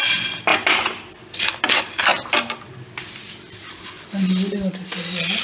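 Wooden spatula scraping and knocking against a metal pan as dry-roasting coriander seeds and whole spices are stirred, in quick irregular strokes.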